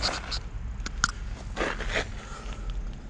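Footsteps and shuffling on loose gravel with handling noise from a handheld camera: a few short scuffs and two small clicks over a low steady rumble.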